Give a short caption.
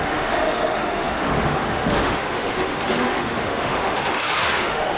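Assembly-line factory noise: a steady din of machinery.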